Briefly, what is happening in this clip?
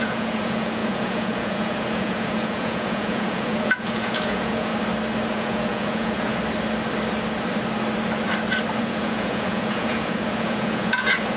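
A steady low hum from kitchen equipment runs throughout, with a few light clinks of a metal spoon against a frying pan as sausage is scooped out of the drained fat.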